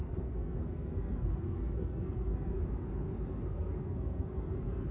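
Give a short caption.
Steady low road rumble of a car driving at expressway speed, heard from inside the cabin: tyre and engine noise.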